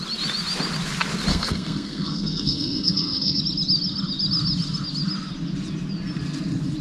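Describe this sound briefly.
Small songbirds singing.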